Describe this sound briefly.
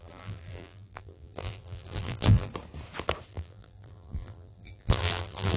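Phone being handled and set down on a table: knocks and cloth rustling close to the microphone.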